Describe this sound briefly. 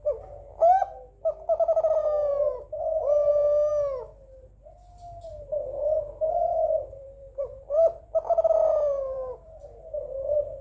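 Female spotted dove of the Kelantan breed (derkuku Kelantan) cooing over and over in a steady rhythm.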